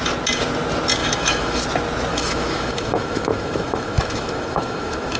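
Light clicks and short taps against a ceramic baking dish as slices of bread are laid into it by hand, a few faint ticks early on and about five sharper taps in the second half.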